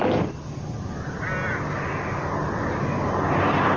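A crow cawing once over a low steady hum, after a short loud sound that cuts off about half a second in. A car engine grows louder near the end.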